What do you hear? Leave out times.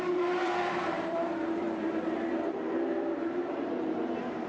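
A pack of Lightning Sprints winged sprint cars racing on a dirt oval, their engines revving up and down through the turns.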